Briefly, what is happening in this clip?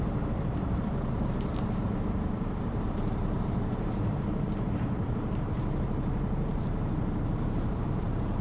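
Semi truck's diesel engine running at low revs as the tractor-trailer reverses slowly: a steady rumble.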